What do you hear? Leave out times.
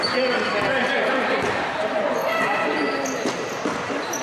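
Basketball game in an echoing indoor gym: the ball bouncing and sneakers squeaking on the court throughout, with players calling out.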